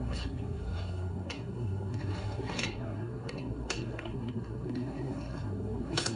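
A few faint ticks and light rubbing from a pencil being run around the rim of a metal pizza pan laid on fabric, over a low steady hum.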